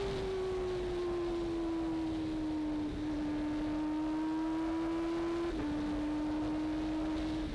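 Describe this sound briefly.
Kawasaki Ninja ZX-25R's 250 cc inline-four engine through a Best3 aftermarket exhaust, loud and high-revving under way.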